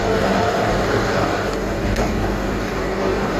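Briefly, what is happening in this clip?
Steady hum of kitchen ventilation, with three light clicks of a metal spoon against the dishes.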